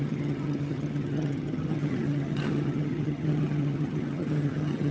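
Several motocross bikes' engines running together on the start line, a loud steady drone of mixed engine notes held while the riders wait for the gate to drop.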